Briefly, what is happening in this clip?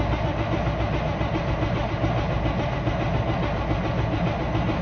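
Cummins M11 diesel engine turning over on the starter in a steady, rhythmic crank without catching. It fails to fire, which the owner puts down to diesel leaking from a loose fuel fitting.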